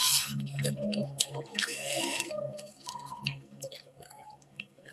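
A person chewing a mouthful of stir-fried chicken offal, with short wet mouth noises near the start and about two seconds in and scattered light clicks, over a faint steady low hum.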